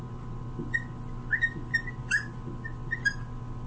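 Dry-erase marker squeaking against a whiteboard while a word is written: about seven short, high chirps over two seconds.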